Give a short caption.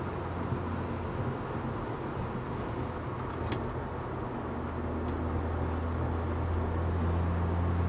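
Mazda RX-8's two-rotor Wankel rotary engine, with a Japspeed aftermarket exhaust, running at steady revs as heard from inside the car.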